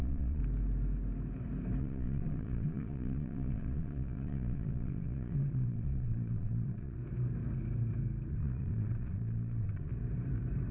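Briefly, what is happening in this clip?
Side-by-side UTV engine running steadily under light load as it drives a rough, muddy dirt trail, a constant low drone without big revs.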